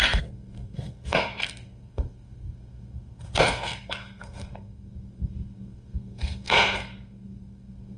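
A cucumber being peeled: about five separate short scraping strokes at uneven intervals, the 'ka-la ka-la' of the skin coming off.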